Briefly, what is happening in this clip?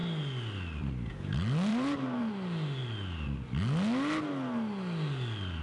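Porsche 911 Carrera S (991.2) 3.0-litre twin-turbo flat-six, breathing through an Armytrix valved aftermarket exhaust, revved while parked.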